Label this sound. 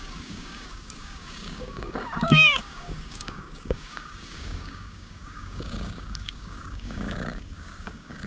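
cat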